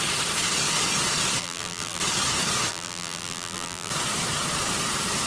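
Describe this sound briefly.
Glassworking torch flame hissing steadily.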